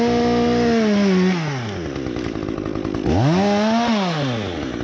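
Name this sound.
chainsaw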